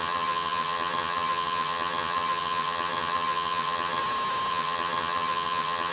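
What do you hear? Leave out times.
A man's scream drawn out into one unbroken, unchanging high-pitched wail with no pause for breath, artificially prolonged.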